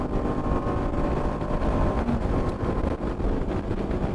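Motorcycle on the move: wind buffeting the rider's microphone over the BMW G310RR's single-cylinder engine running steadily. The sound cuts out for an instant near the end.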